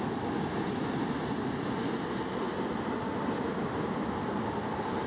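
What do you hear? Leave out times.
CN manifest freight train's autorack cars rolling past, a steady, loud noise of steel wheels running on the rails.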